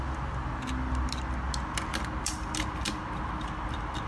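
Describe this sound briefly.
Scattered clicks and taps of small plastic toy-train parts and a metal screwdriver being handled.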